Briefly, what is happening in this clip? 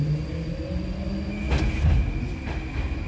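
81-726.1 "Baltiets" metro train pulling away and accelerating.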